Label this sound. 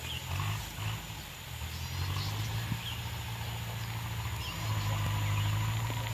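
rumble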